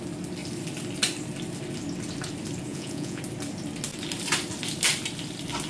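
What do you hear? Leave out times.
Eggs frying in hot oil in a frying pan, a steady sizzle, with occasional sharp clinks of metal utensils against the pan and plate.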